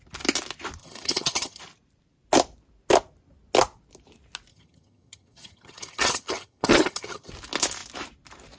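Clear glitter slime with beads being squished, pressed and squeezed by hand, with sticky crackling and sharp bubble pops as trapped air bursts. A few single pops stand out near the middle, and there is a louder run of squishing and popping later on.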